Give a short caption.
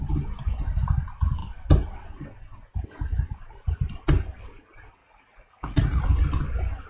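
Computer keyboard keys clicking at an irregular pace, a few presses at a time.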